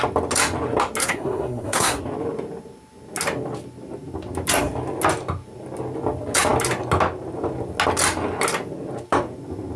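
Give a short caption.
Solenoid-driven flippers of a home-built pinball table clacking as they are fired again and again, with a steel ball rolling and knocking across the chipboard playfield in between.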